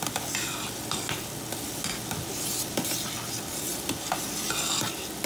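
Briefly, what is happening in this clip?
Mango jelly (juice, sugar and pectin) at a rolling boil in a pot, stirred constantly with a spoon: a steady bubbling hiss with scattered sharp clicks of the spoon against the pot. This is the one-minute hard boil that sets the pectin.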